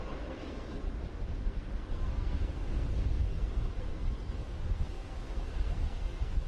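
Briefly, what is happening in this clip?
Airbus A330 airliner landing close by.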